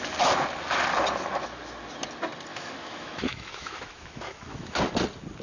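An SUV approaching and pulling up, with several sharp bangs over it; the loudest are two quick bangs about a quarter second apart, roughly four and a half seconds in.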